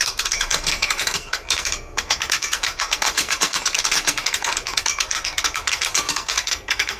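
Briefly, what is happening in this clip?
Model F77 mechanical keyboard with buckling-spring keys being typed on: a fast, continuous stream of key clacks, broken by a few brief pauses.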